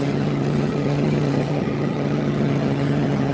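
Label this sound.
quad bike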